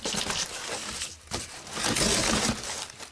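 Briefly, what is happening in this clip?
Rustling, crinkling and scraping of a parcel being unpacked.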